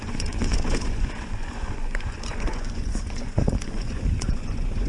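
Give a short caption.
Wind rushing over a handlebar-mounted action camera's microphone as a mountain bike rolls fast down a dirt trail. It comes with a constant tyre rumble and many sharp knocks and rattles from the bike as it hits bumps.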